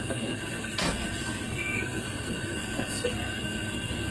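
Steady low rumble from a gas stove as a bamboo-shoot sauté cooks in a frying pan, with one sharp knock about a second in from the wooden stirring utensil striking the pan.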